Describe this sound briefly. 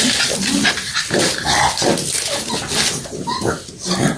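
Shar pei puppies moving about on puppy pads.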